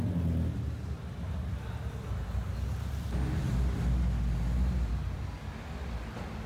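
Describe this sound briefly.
Car engines rumbling as cars drive slowly past in a concrete parking garage, swelling several times as they pass or are given light revs.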